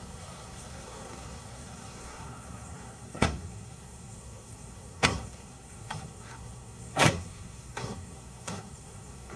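A small power tool's motor whines briefly and winds down, then a series of sharp, uneven knocks follows as work goes on at the edge of a steel panel roof, the loudest about seven seconds in.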